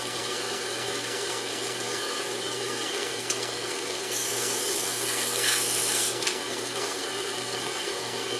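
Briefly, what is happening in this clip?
Steady machine hum.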